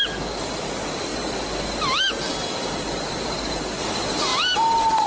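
Night-forest ambience: three short warbling calls about two seconds apart, then a longer whistle that slides slightly downward, over a steady low hiss.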